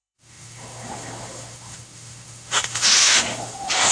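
Chickens clucking softly and faintly inside a chicken house, followed about three seconds in by a louder burst of rustling noise.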